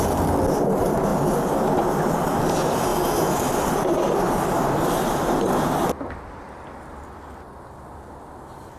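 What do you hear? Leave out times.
A steady rushing noise with a few light clinks as oyster shells are set on the grate of a charcoal kettle grill.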